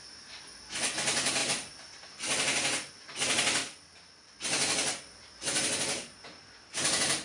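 A power tool rattling with a fast hammering in six short bursts, each under a second long, with brief pauses between them.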